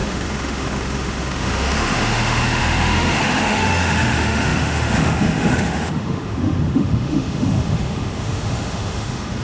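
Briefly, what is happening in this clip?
Road traffic on a narrow street: cars going by one after another.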